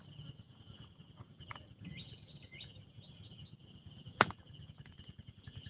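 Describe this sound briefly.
A knife scraping scales off a fish and chopping it on a wooden stump block, with about five sharp knocks of the blade on the wood spread through. Insects chirr steadily in the background.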